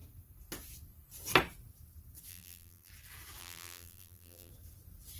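Small hand-tool work on a motorcycle brake master cylinder: a few sharp clicks and taps of metal parts, the loudest a little under one and a half seconds in. In the middle comes a soft scrubbing as a toothbrush cleans the master cylinder body.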